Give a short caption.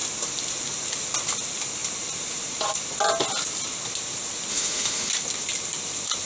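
Raw marinated chicken pieces set down by hand on potatoes in a parchment-lined foil tray: scattered soft clicks and crinkles of paper and foil.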